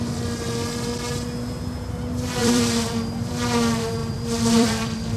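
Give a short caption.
OMP Hobby M1 mini RC helicopter's direct-drive brushless main and tail motors buzzing at high head speed in idle-up mode. The rotor buzz surges and falls with the manoeuvres.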